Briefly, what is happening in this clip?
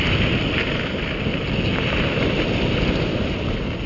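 Wind buffeting a mountain biker's camera microphone at speed, mixed with tyres rolling over a dry dirt and gravel trail and the bike rattling over bumps.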